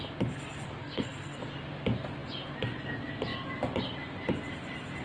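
Apple Pencil tip tapping and stroking on an iPad Pro's glass screen while drawing: short irregular taps, about one or two a second, over a faint steady hum.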